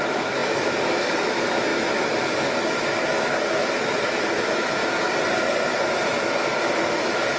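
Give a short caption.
MSR XGK liquid-fuel camp stove burning steadily at full flame inside an ammo-can engine preheater, a loud, even rush of burner noise with a steady hum from the can and duct.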